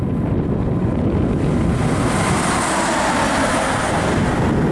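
Two coupled electric locomotives running light past at speed: a steady rush of wheel and rail noise that swells about two seconds in and eases near the end.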